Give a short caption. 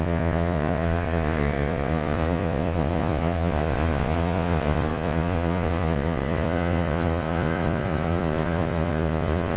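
Sport motorcycle engine pulling hard at highway speed, its pitch climbing slowly as the bike accelerates.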